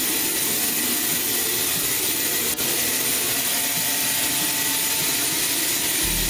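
Steady jet-engine noise, an even rushing hiss with a faint whine in it, heard inside the cargo cabin of a KC-135 Stratotanker. A low steady drone joins near the end.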